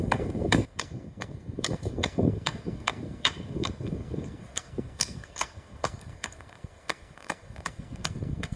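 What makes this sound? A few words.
knocking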